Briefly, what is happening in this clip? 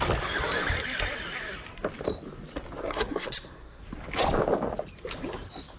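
A hooked bowfin (dogfish) splashing at the surface close to the shore as it is fought in on a baitcasting rod, several separate splashes over a steady outdoor hiss.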